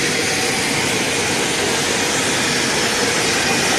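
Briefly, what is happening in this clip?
EVA spiral vacuum-hose extrusion line running: a steady, loud machine noise of motors and drives.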